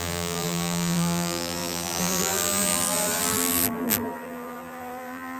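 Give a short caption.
Turbocharged Honda B16A3 four-cylinder at full throttle on a chassis dyno, exhaling through a full 3-inch turbo-back exhaust with a Vibrant muffler, its revs climbing steadily through the pull, heard from inside the cabin.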